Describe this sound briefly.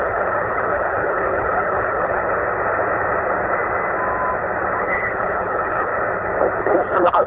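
Tecsun PL-990x shortwave receiver in lower sideband on the 40-metre amateur band, giving a steady hiss of band noise from its speaker as it is tuned by hand.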